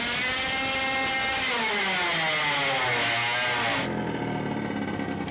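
Supercharged 50cc two-stroke engine on a dyno, held at high revs around 12,000 rpm. About two seconds in, the revs fall away in a long descending whine. Around four seconds in, the high-pitched engine note cuts off abruptly, leaving a quieter low sound as it slows. The builder says it is still getting too much fuel at full throttle.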